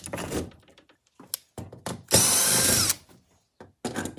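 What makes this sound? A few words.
cordless drill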